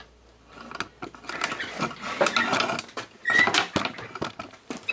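Plastic clicks, knocks and rubbing as the pried-open housing and socket faceplate of a portable RCD unit are handled, with a short squeak about three and a half seconds in.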